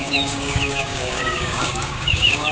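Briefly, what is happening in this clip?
Poultry calling in a pen: short, held low calls mixed with many quick high chirps, while a pair of ducks mate with their wings flapping.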